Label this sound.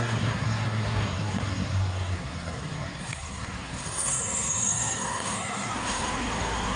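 garbage truck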